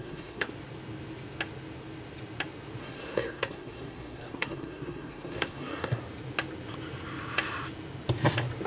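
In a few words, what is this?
strobe light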